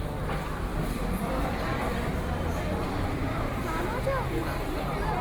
Taitung Station, Taiwan - Station hall
Travelers to and from the Station hall, Messages broadcast station, Binaural recordings, Zoom H4n+ Soundman OKM II
Taitung County, Taiwan, 18 January 2014